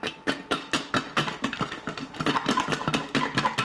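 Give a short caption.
Chicken wings being shaken in sauce inside a lidded metal saucepan.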